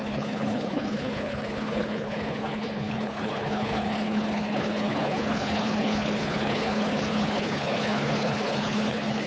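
Suzuki outboard motor running steadily at speed as the boat travels, with a constant rush of wind and water over the engine drone.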